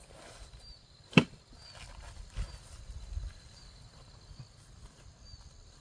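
A single sharp click, then soft low thuds of a backpack being dropped onto grass, over faint repeated chirping.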